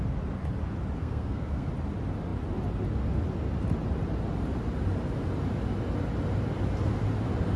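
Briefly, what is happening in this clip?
Steady outdoor traffic rumble with wind noise on the microphone.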